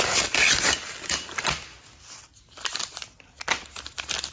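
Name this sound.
plastic bag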